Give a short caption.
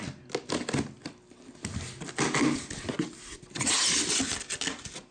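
A sealed cardboard shipping case of trading card boxes being opened and unpacked: tape tearing, cardboard flaps rustling and scraping, and boxes sliding and bumping against each other in irregular bursts.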